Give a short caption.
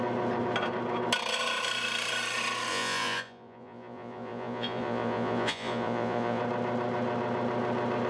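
Electric mower-blade sharpener's motor running with a steady hum.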